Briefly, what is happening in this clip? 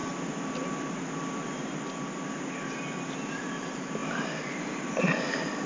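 Steady machine hum, like a fan or air-conditioning unit, with a faint steady tone in it. A few light taps and scrapes come from filler being worked into a hole in a fibreglass hull.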